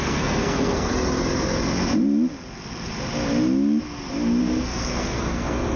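Motorcycle engine revving in short rises. Its pitch climbs and falls off sharply about two and a half seconds in and again a little later, then holds steady, over a rushing noise.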